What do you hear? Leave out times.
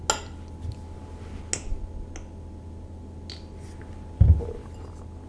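Mostly quiet.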